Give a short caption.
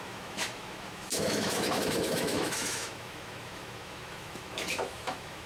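Antique two-stroke engine, choke on, cranked by a pull of the wrap-around starter rope.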